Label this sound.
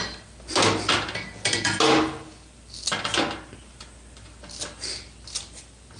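kitchen scissors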